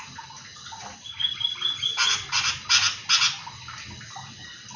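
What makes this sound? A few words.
starling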